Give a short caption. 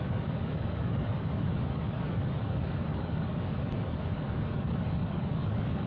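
Steady road and engine noise of a car cruising at highway speed, heard from inside the cabin: a constant low rumble that doesn't change.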